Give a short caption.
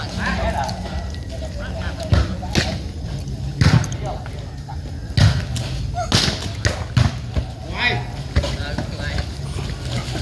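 Volleyball being struck during a rally.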